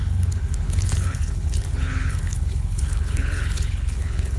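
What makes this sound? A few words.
rooster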